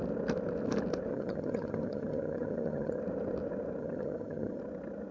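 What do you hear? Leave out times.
Bicycle rolling along a rough, narrow asphalt path: a steady hum of tyre and road noise, broken by sharp clicks and rattles as the bike jolts over cracks and bumps.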